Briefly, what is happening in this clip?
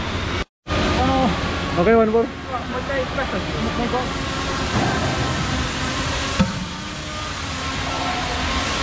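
Indistinct voices over a steady background of workshop noise.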